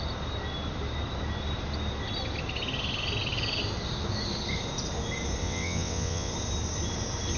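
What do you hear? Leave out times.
Rainforest ambience: a steady chorus of insects with high continuous tones over a low rush of water.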